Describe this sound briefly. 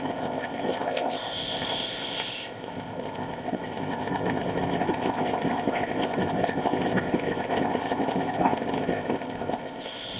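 Scuba diver breathing through a regulator, heard underwater.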